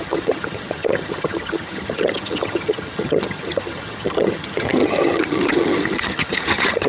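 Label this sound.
footsteps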